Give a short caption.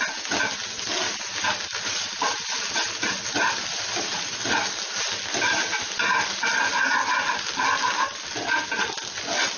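Scrambled egg sizzling in a nonstick frying pan while a metal slotted spatula stirs and scrapes through it, with sharp taps of the spatula against the pan.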